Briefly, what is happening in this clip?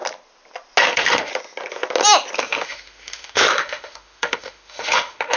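Small plastic toy figures and toy furniture being handled and set down on a hard tabletop: a series of sharp clicks and knocks, with bits of an indistinct voice in between.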